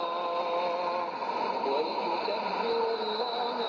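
Shortwave AM broadcast on 17870 kHz heard through a Sony ICF-2001D receiver's speaker: a voice reciting Arabic Quran verses in long held, gliding notes, the clearest in the first second, over steady static hiss.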